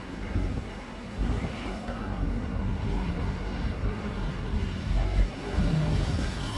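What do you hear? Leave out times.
Open-top double-decker sightseeing bus on the move in city traffic: a steady low engine rumble under road and wind noise.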